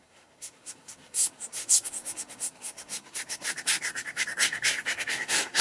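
Stylus tip rubbing over an iPad screen in quick back-and-forth scrubbing strokes, starting about half a second in and growing denser, as sketch guidelines are erased in Procreate.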